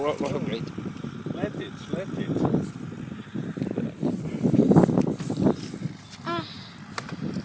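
Several people talking, loudest about four and a half seconds in.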